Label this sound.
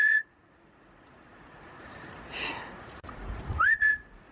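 whistling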